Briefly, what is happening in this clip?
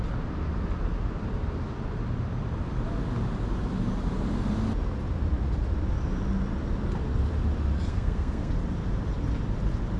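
City street traffic noise.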